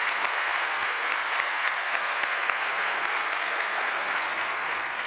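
Large crowd applauding steadily, clapping in a dense wash, dying away near the end.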